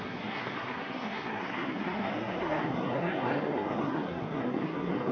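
Jet engines of the modified Boeing 747 Shuttle Carrier Aircraft running steadily as it rolls down the runway just after landing.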